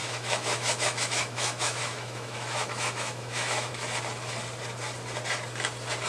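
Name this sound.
paper towel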